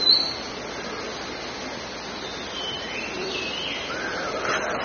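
Steady high-pitched insect chorus, with a few faint bird chirps in the second half.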